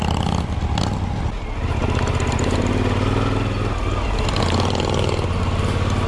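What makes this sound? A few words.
motorcycle engine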